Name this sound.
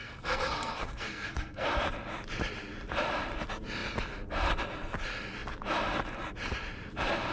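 breathing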